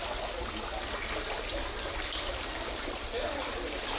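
Shallow floodwater sloshing and splashing around people wading through a flooded street, a steady watery hiss with faint voices in the background.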